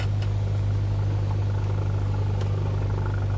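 Single-engine light aircraft's piston engine running steadily at low power, heard from inside the cabin while the plane is on the ground, with a deep even hum and a few faint clicks.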